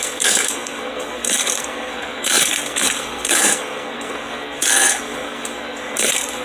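Small nitro engine of an RC10GT truck being pull-started: about eight short, quick pulls of the recoil starter at irregular spacing, the engine turning over without catching.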